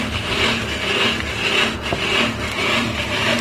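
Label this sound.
pot tinning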